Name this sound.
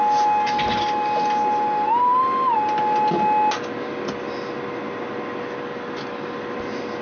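tone generator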